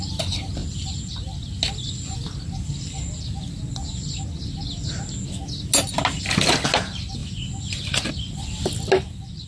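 Birds chirping faintly in the background, with a few sharp clicks and knocks, the loudest about five and a half and eight and a half seconds in, as seasonings are added to a bowl of fruit.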